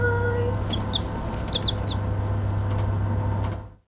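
Young chicks peeping in a few short, high chirps, a pair about a second in and a quick cluster about two seconds in, over a steady low hum. The sound fades out just before the end.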